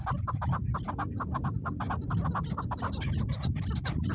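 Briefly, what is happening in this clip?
Chukar partridges calling, a long run of rapid clucking chuck notes, over a low rumbling noise.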